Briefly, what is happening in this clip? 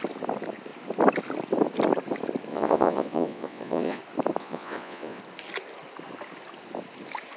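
Wind noise on the microphone and water lapping against a kayak's hull, steady throughout.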